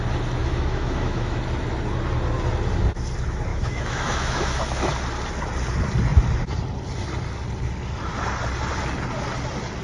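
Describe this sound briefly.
A boat's engine running steadily at idle under wind and water noise.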